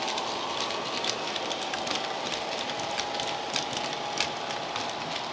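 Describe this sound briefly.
Model railway freight wagons rolling past on the track, a steady light rattle with irregular sharp clicks from the wheels. Behind it the faint drone of the Class 66 locomotive's sound-decoder engine, played through its onboard speaker, fades away.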